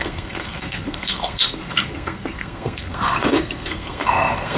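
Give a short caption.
A person chewing soft, fatty braised pork belly close to the microphone. Wet, sticky mouth smacks and clicks come at irregular intervals.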